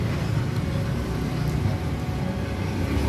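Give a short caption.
Steady low engine rumble of motor-vehicle traffic.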